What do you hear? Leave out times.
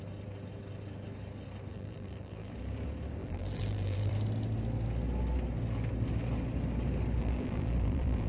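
A car driving on rain-wet streets, heard from inside the cabin.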